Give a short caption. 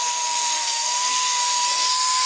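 Electric angle grinder running with a steady high whine, its disc grinding the flared heads off the pins of a #40 roller chain so the pins can be pushed out to break the chain; the pitch dips slightly now and then as the disc bites.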